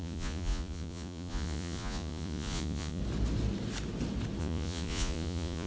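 Unbleached cotton fabric rustling and crumpling as a sewn bag and its lining are pushed and pulled right side out by hand, with scattered soft handling noises and one sharper click about five seconds in, over a low steady hum.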